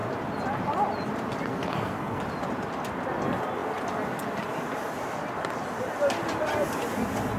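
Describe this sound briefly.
Soccer-match ambience: a steady murmur of distant voices from players and spectators, with a few brief calls and faint knocks.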